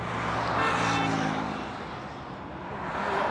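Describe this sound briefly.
Road traffic passing on a highway.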